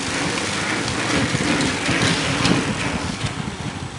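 A group of racing bicycles passing close by on a wet road: tyre hiss and drivetrain whir that swells through the middle and drops off near the end.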